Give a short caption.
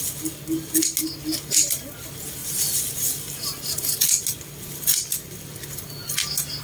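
Scissors snipping stems of Vietnamese coriander.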